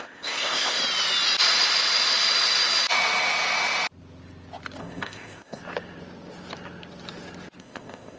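Cordless drill boring mounting holes through a sleeper-cabinet panel, running in a few bursts with a steady high whine and slowing briefly once, then stopping sharply about four seconds in. After that, quieter small clicks and rustling of parts being handled.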